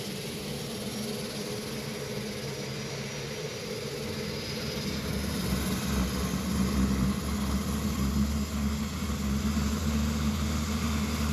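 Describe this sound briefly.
Saab 340's General Electric CT7 turboprop engines running on the ground.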